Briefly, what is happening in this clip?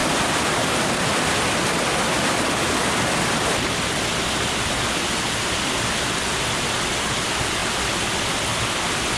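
Rushing water of a rocky hill stream cascading over boulders toward a waterfall, a steady, dense splashing rush.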